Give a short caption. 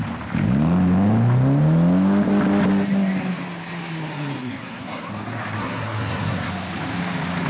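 Rally car engines revving hard through a slippery corner, one car after another. The pitch climbs and drops repeatedly as the drivers work the throttle and change gear.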